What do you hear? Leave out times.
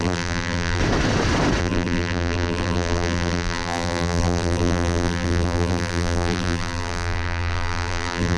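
Suzuki GD 110S motorcycle's small single-cylinder four-stroke engine running at a steady cruise on a dirt track, mixed with rumble of wind and tyres.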